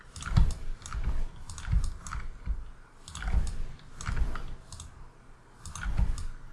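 Computer mouse clicking: a string of irregular, fairly faint clicks, sometimes two or three close together, each with a dull low thump under it.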